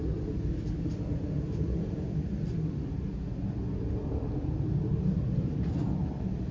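Distant engine noise of a climbing New Shepard rocket's hydrogen-fuelled BE-3 engine: a steady, low, rumbling roar with a few faint ticks on top.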